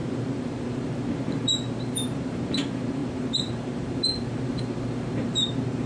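Felt-tip marker squeaking on lightboard glass while lines are drawn: a string of short, high squeaks, roughly one every half second to second, over a low steady hum.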